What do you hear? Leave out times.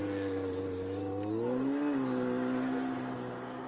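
Polaris snowmobile engine running under throttle through deep snow.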